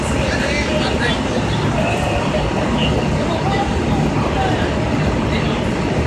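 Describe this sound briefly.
Idling engines of parked emergency vehicles, among them a fire truck beside the camera.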